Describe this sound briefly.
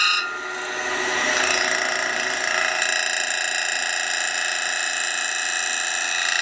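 Metal lathe turning a thin sheet-metal cup while a carbide cutting tool trims and bores it: a steady machining whine over scraping noise. The sound changes abruptly a few times.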